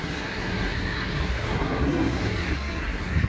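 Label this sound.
footsteps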